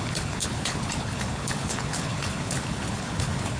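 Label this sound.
rain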